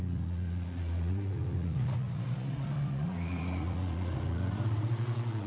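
Demolition derby car engines revving up and down, their pitch rising and falling again and again, with more than one engine heard at once.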